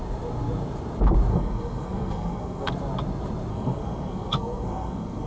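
A single loud bang about a second in: a motorcycle taxi crashing into the back of the car, heard from inside the car. A low steady rumble of the car and traffic runs underneath.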